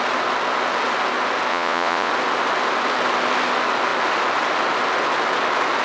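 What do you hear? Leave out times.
Drone's motors and propellers running in flight, heard from the drone itself: a steady whir with a rushing hiss and a faint constant hum.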